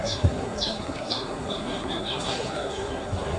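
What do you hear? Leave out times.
Small birds chirping in short, high notes.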